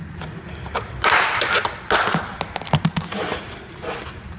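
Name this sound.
screwdriver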